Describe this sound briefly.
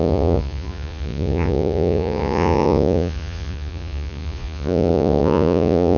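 Black cat growling over its food.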